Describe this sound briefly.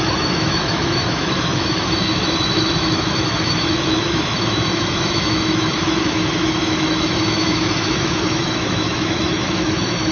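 Jet engine noise from a Boeing 747-400 on pushback: a steady whine over a broad rumble, holding even throughout.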